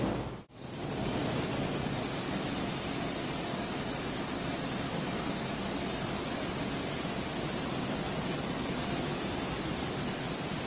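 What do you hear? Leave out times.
Steady din of coffee-bean grading machinery: vibrating sieve graders shaking beans across mesh screens, with a low hum under the noise.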